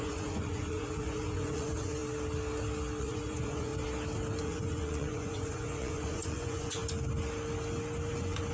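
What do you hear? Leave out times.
Cabin running sound of a New Shuttle 1050-series rubber-tyred guideway train: a low rumble under two steady motor tones.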